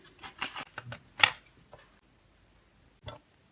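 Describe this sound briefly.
Metal tweezers scraping and clicking against the coiled resistance wire and metal frame of a hair dryer heating element, as the broken heating wire is stretched out to be rejoined. Irregular small scratches and taps.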